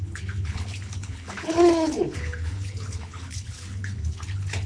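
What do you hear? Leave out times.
Water splashing and sloshing as a wet, soapy dog's coat is scrubbed by hand, with scattered small splashes and drips.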